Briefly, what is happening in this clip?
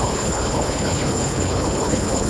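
Chorus of crickets chirping in a steady high, pulsing trill.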